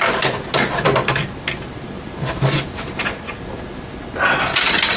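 Tape measure being handled inside a wooden drawer opening: a scatter of light clicks and knocks of the tape against the wood, with a short burst of hiss-like noise near the end.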